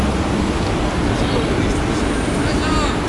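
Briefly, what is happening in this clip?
Outdoor ambience.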